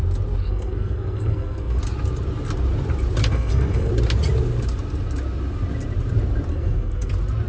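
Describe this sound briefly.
A vehicle driving over rough off-road ground: a heavy low rumble with scattered clatter and rattling.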